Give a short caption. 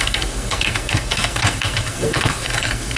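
Typing on a computer keyboard.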